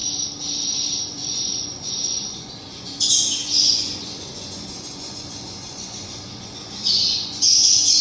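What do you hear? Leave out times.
Edible-nest swiftlet calls filling a swiftlet house.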